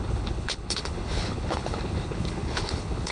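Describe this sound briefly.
A dozen or so sharp clicks and knocks at uneven intervals, some in quick pairs: utensils being handled on a wooden chopping board, including the knife being set down.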